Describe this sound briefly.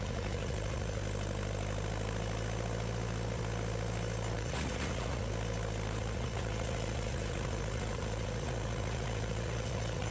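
Ferguson TED20 tractor's four-cylinder engine, running on petrol, pulling steadily along.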